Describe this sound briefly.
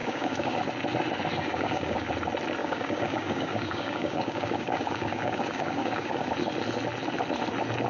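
A pot of liquid boiling steadily, bubbling without a break.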